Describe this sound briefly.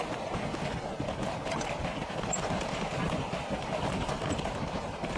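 Mountain bike rolling over dry grass and sandy dirt: knobby tyres crunching and the bike rattling, with wind on the microphone.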